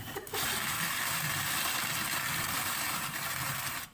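Hand-cranked rotary drum grater shredding carrots: after a few light clicks, a steady scraping of carrot against the turning metal grating drum starts about half a second in.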